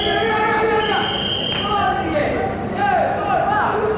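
Coaches and spectators shouting over one another in a large, echoing hall, with a whistle sounding twice, long and high, in the first two seconds.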